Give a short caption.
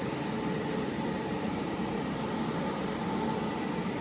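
Air conditioning running: a steady rush of air with a faint steady hum.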